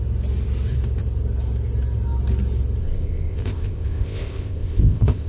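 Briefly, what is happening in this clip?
A car on the move, its low engine and road rumble steady, with a few faint clicks.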